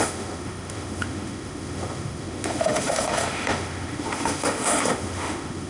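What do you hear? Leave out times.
Small clicks, taps and clatter of a MacBook Pro's case, parts and screwdriver being handled during disassembly.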